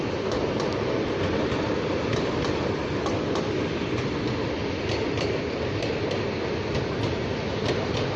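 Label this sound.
train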